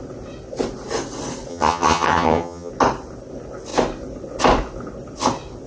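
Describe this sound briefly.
Kitchen knife slicing ginger against a wooden cutting board.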